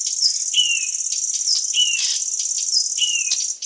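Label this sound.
insects and birds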